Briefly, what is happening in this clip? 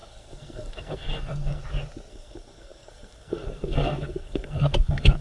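Underwater sound through a snorkeler's camera.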